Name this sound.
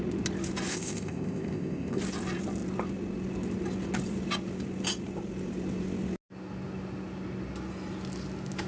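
kitchen utensils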